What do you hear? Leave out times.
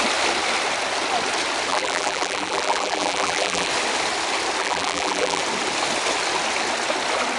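Storm floodwater rushing steadily down a stone-walled ravine channel, a steady hiss of fast, shallow, muddy water that swells and eases slightly.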